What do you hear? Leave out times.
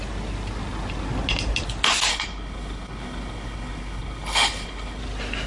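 Aerosol spray can being handled.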